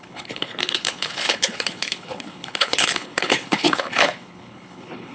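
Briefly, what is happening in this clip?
Laptop DDR3 SO-DIMM memory modules being handled and pressed down into their slots: a run of small clicks, taps and scrapes of fingers, circuit board and plastic retaining clips, coming in bunches with short quiet gaps between.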